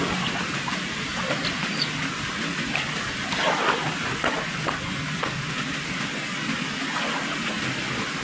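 Muddy pond water stirring softly around a person crawling chest-deep through it, over a steady outdoor hiss, with three sharp clicks about halfway through.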